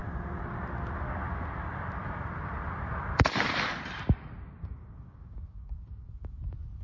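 A single .308 rifle shot about three seconds in, a sharp crack followed by about a second of echoing ringing. A second, duller knock follows about a second after the shot. A steady rushing background noise runs up to the shot and fades after it.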